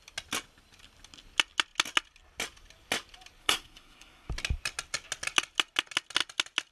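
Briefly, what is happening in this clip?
Paintball marker firing.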